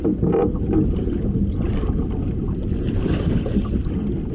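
A steady low rumble of wind buffeting the microphone and water washing against a boat's hull.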